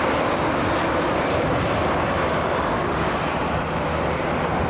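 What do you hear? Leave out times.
Airbus A330 airliner's Rolls-Royce Trent 700 turbofans on final approach to land.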